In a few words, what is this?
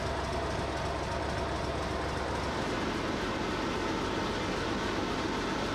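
diesel locomotive engine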